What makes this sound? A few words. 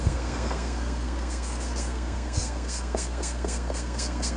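marker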